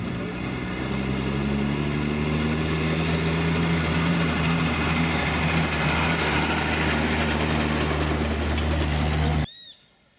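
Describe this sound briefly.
Steam locomotive hauling a loaded coal train, its cylinders giving off a loud, steady hiss of steam.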